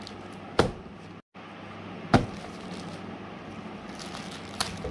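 A plastic courier mailer bag handled on a marble tabletop: light crinkling of the plastic, and two sharp knocks about a second and a half apart, with a brief dropout to silence between them.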